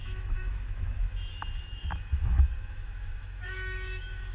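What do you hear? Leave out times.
Car horns honking again and again from the surrounding traffic, in several short blasts.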